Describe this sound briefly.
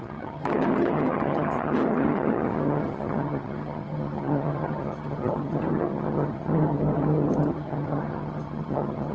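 Thunder from a lightning storm.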